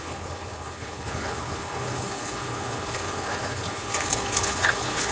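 Screwdriver blade working into the gasket seam of a Kelsey-Hayes ABS module housing, with light scraping and a scatter of sharp clicks starting about three and a half seconds in, over a steady low hum.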